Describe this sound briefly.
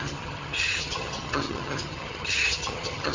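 Automatic glue bottle filling, capping and labeling machine line running, with a steady low hum.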